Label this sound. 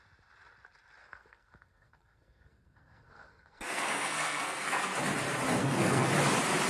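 skis on ice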